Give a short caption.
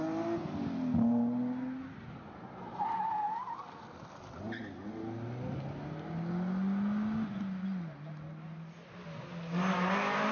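Rally cars running one after another through a tarmac corner, their engines revving up and dropping back repeatedly as they brake, change gear and accelerate away, with a brief tyre squeal or two.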